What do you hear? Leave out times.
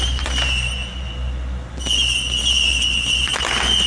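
A 200-shot Xccelerator Category 2 combination roman candle firing.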